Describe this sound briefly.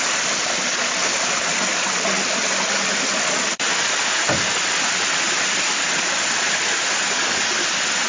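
Steady rush of a small forest stream and waterfall splashing over rock.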